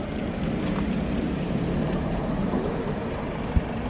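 Roadside traffic noise: a steady rumble of passing vehicles, with one low thump near the end.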